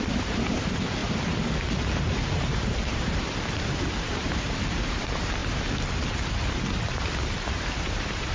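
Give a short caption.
Steady soft rain falling on grass and fields.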